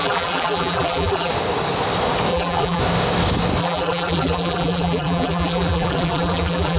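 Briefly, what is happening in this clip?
Boeing 737-800's CFM56-7B turbofan engines running at taxi power as the airliner rolls slowly along the runway: a steady jet rush with a thin high whine.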